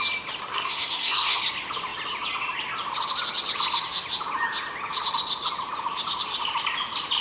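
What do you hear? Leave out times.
A chorus of small wild birds chirping and twittering, with a steady lower hum running underneath.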